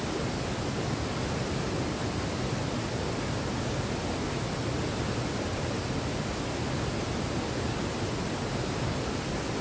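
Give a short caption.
A high waterfall in spate, swollen with muddy runoff, pouring over its drop: a steady, unbroken rush of water.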